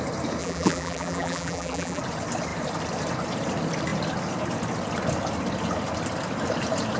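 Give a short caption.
Water trickling and flowing steadily over the travertine terrace pools, with a few brief knocks.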